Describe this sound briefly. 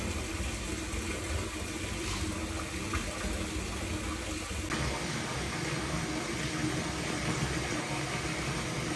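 Running water, like a tap running into a sink.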